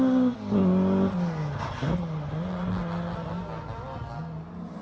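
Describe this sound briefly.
Ford Escort Mk1/Mk2 rally car's four-cylinder engine revving hard on a stage, its pitch dropping and climbing again with each gear change or lift.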